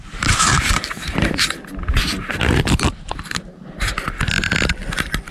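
Irregular scraping and scratching with scattered clicks: handling noise, things rubbing close to the microphone.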